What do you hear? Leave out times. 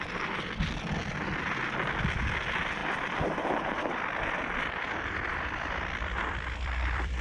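Riding a bicycle on a winter road: a steady rushing of tyres and moving air, with irregular low thumps of wind buffeting the microphone.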